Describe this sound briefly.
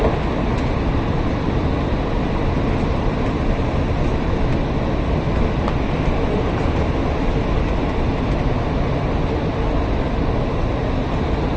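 Inside a moving bus in heavy rain: rain hissing on the bus over the low rumble of the engine and tyres on the wet road.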